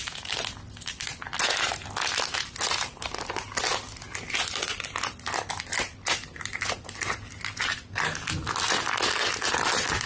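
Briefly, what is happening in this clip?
Plastic zip-lock bag crinkling and crackling as it is handled and peeled away from a bagful of soft slime, mixed with sticky crackles from the slime.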